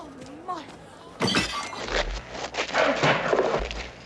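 Film fight-scene sound: wavering voices, then a sharp, loud blow about one and a half seconds in, followed by a dense scuffle of thumps, crashes and grunting voices.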